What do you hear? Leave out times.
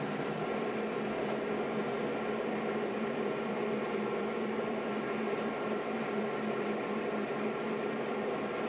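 Metal lathe running steadily under power, its gearing giving a constant multi-toned whine while a shaft is roughed down to 28 mm.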